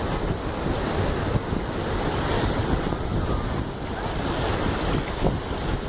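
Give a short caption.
Shallow ocean surf washing over the beach, with wind noise on the microphone.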